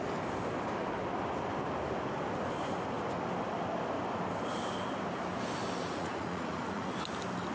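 Steady roar of city and freeway traffic, an even wash of road noise with no single vehicle standing out.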